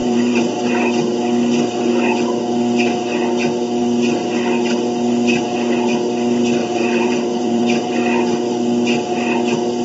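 Treadmill running with a steady motor hum, and footsteps landing on the moving belt in an even rhythm, a little under two a second.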